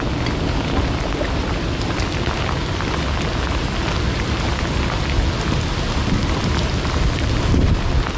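Steady downpour: a hiss of rain with many small drop ticks, over a low rumble.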